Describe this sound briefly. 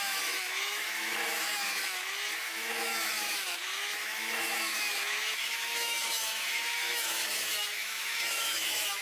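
Handheld electric planer shaving a hardwood plank.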